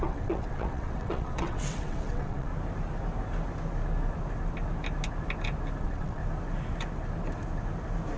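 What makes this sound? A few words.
driveshaft flange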